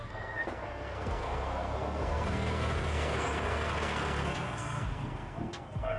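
Several motorbike engines revving and pulling away, getting louder as they pass close by about halfway through, then fading into the distance.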